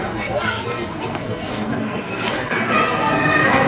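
Several people's voices, children's among them, chattering and calling out at once, with a louder, higher voice coming in near the end.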